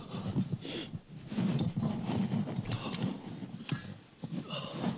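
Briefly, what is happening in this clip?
Scuffling, rustling and sharp knocks of close handling noise, with faint bits of voice.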